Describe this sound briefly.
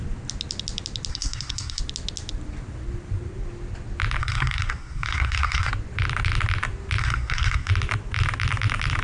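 Typing on an ikki68 Aurora R2 mechanical keyboard with factory-lubed Invokeys Matcha Latte switches and GMK Olivia clone keycaps: quick runs of key clacks in bursts, with short pauses between them.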